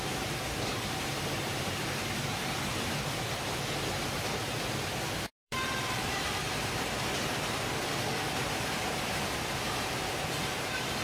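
Steady machinery noise of a ship's fish-processing line: conveyors and processing machines running. The sound cuts out completely for a moment about five and a half seconds in, then resumes.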